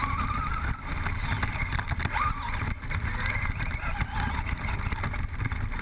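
Traxxas Rustler VXL RC truck's brushless electric motor whining, rising and falling in pitch as the truck accelerates and slows across dirt, heard from on board over a heavy rumble of wind and ground noise.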